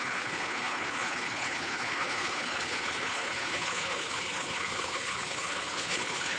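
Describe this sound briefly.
Heavy construction machinery's engine running steadily, with a steady high-pitched whine over the engine noise.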